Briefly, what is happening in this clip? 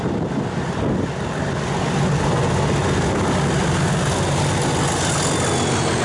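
Class 37 diesel locomotive with its English Electric V12 engine working hard as it passes with a train.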